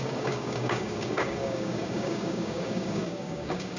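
Steady low hum of a large store interior, with a few short sharp clicks or taps, two of them close together about a second in.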